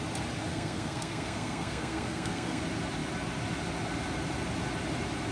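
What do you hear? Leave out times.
Gas furnace running: the inducer draft motor and the burners make a steady mechanical hum. The inducer has a slight racket, which the technician thinks comes from a little slop in the wheel on its hub or the wheel sitting too close to the housing.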